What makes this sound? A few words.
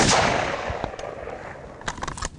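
rifle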